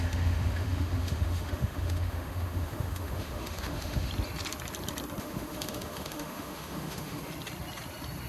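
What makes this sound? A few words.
engine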